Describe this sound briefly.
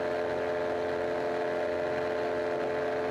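Kolb Kolbra ultralight aircraft's engine running steadily in flight, heard from inside the open cockpit.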